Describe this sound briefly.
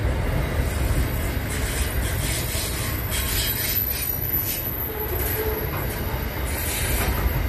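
Container freight train rolling past at speed: a steady rumble of wagons and wheels on the rails with scattered clicks.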